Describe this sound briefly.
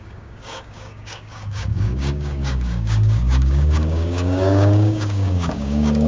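A motor running over a steady low hum.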